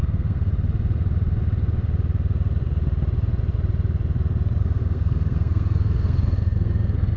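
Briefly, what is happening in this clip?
Honda Rebel 500 motorcycle's parallel-twin engine running steadily at low speed while riding, a constant low hum.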